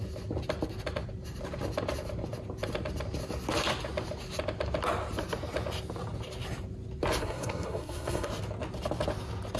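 Small scratching and rubbing of a thin steel pushrod being worked against a plastic servo arm and foam wing, trying to push its Z-bend through a tight hole in the arm. Three sharp clicks break in, the loudest about midway.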